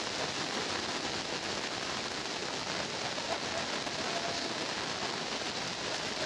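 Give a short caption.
Heavy rain falling steadily on foliage and flooded ground: a dense, even hiss that does not let up.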